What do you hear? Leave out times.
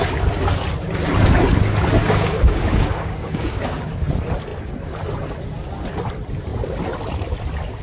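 Small waves washing onto a sandy beach, swelling and easing, with wind gusting on the microphone.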